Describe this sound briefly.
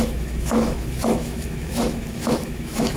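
Chef's knife chopping blanched spinach on a plastic cutting board.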